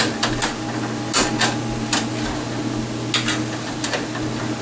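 Irregular light clicks and ticks as a bare copper ground wire is handled and worked into place against a breaker panel's terminal bar and metal enclosure, the loudest about one and a half seconds in, over a steady low hum.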